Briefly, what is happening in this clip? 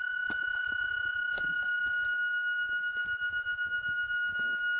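A steady high-pitched whistle-like tone.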